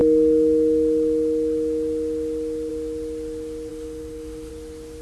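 Vibraphone chord left to ring, a few steady pitches fading slowly and evenly to almost nothing.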